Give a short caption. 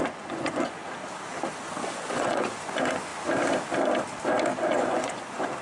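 Sliding-door hinge of a Toyota Tarago van, its rubber roller rolling and knocking along the metal door track as the door is moved.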